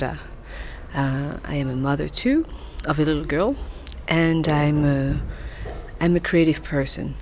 City Library, Hamm, Germany - My real name is Umulinga…
We are with the actor Carole Karemera from Kigali, Rwanda was recorded in Germany, in the city library of Hamm, the Heinrich-von-Kleist-Forum. Carole and her team of actors from the Ishyo Art Centre had come to town for a week as guests of the Helios Children Theatre and the “hellwach” (bright-awake) 6th International Theatre Festival for young audiences. Here Carole begins to tell her story… my real name is Umulinga…